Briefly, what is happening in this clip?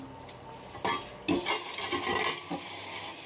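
Air fryer drawer and basket being washed with a sponge and dish soap in a stainless steel sink: running water, scrubbing, and the parts knocking against the sink.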